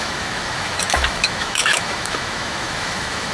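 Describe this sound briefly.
Wood campfire crackling.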